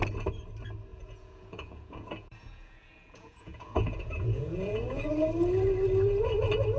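Go-kart motor whining, fading as the kart slows, with a few sharp knocks near the start. About three and a half seconds in it sets off again with a sudden jolt, and the whine climbs steadily in pitch as the kart accelerates, wavering near the end.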